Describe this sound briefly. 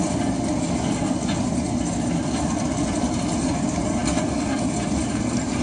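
Steady rumbling of a heavy steel fuel tank rolling on small hard dolly wheels over rough concrete.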